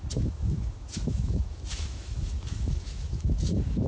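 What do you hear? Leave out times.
Footsteps climbing a steep slope, crunching on dry fallen leaves and loose rocks in irregular steps and scrapes, over a low rumble on the microphone.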